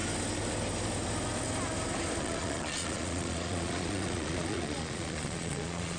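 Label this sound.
railcar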